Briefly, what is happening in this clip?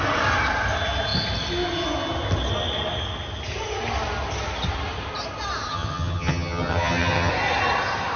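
Volleyball rally in a gymnasium: repeated sharp smacks of hands and arms hitting the ball, with players calling out between hits, echoing in the large hall.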